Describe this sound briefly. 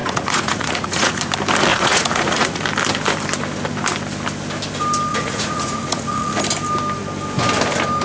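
A motor runs steadily throughout.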